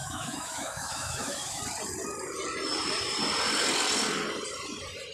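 A vehicle passing close by on the street: its noise swells to a peak about four seconds in, then fades away.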